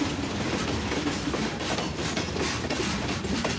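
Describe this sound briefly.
Freight train of covered hopper cars and boxcars rolling past close by: a steady rumble with the wheels clicking and clacking over the rail joints.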